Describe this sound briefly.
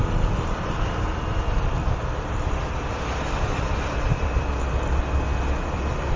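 On-the-move ride noise from a motor scooter in traffic.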